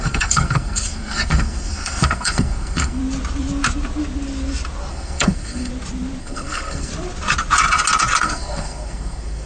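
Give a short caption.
Plastic clicks, taps and rattles of a Jameson JS 8400 MP3 car stereo and its mounting frame being pushed into a 2002 Toyota Corolla's dashboard opening while its wiring is handled. Scattered single clicks.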